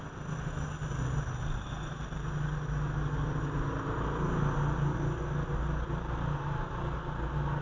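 Steady low rumble and hum of a running motor, with faint steady high tones above it.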